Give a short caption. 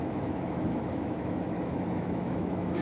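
Class 26 diesel locomotive D5314's Sulzer six-cylinder engine running steadily as the locomotive creeps up toward the buffer stops.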